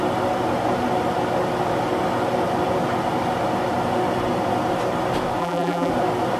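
Steady hum of a kitchen fan running, with a few steady tones in it.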